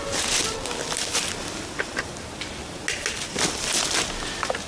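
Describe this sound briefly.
Handling noises: scattered rustles and sharp clicks as hearing protection is fitted and a chainsaw is lifted from the leaf litter.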